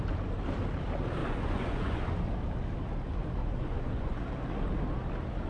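Small ocean waves washing onto a sandy beach, with one louder wash swelling and fading about a second in, over a steady rumble of wind on the microphone.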